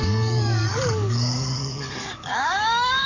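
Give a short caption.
Long, drawn-out wailing cries that bend up and down in pitch, over a low steady hum.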